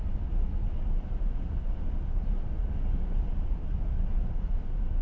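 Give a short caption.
Scania double-decker coach moving at speed: a steady low engine and road rumble heard inside the cabin.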